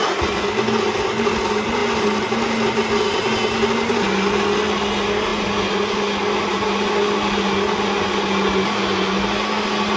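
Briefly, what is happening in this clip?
Nutribullet blender motor running continuously, blitzing a thick cannellini bean and garlic purée that has just been loosened with a little water.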